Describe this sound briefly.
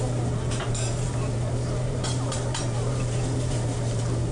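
Fried rice sizzling on a hibachi griddle while the chef's metal spatula and fork scrape and tap against the steel, giving many quick clicks over the frying hiss. A steady low hum runs underneath.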